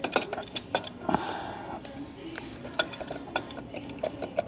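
Metal clutch parts of a Harley-Davidson big twin clinking and clicking as they are handled during reassembly, with a brief scrape about one and a half seconds in.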